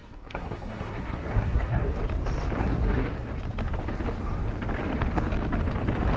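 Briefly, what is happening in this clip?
Mountain bike descending a trail at speed.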